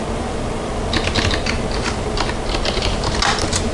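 Computer keyboard keystrokes: a quick run of clicky key presses starting about a second in, with one louder key press near the end.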